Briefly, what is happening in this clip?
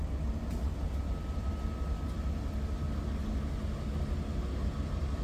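A CSX diesel freight train approaching and passing.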